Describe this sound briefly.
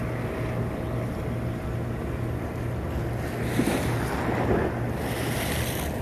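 Small waves washing against a rock seawall.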